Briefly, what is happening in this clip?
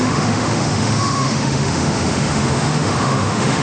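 Big engines running loud and steady, their pitch rising and falling as they rev, over a constant din of crowd voices echoing in a stadium.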